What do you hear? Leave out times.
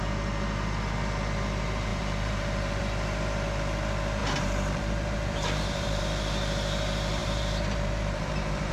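1992 Case 1845C skid steer loader's diesel engine running steadily as the machine is driven about.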